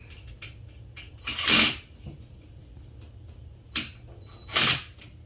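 DeWalt cordless impact driver run in three short bursts, the first the longest and loudest, driving the terminal screws on an electrical outlet as the neutral wire is fastened to its silver screw.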